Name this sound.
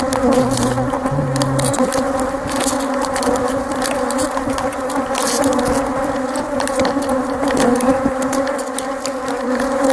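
honeybee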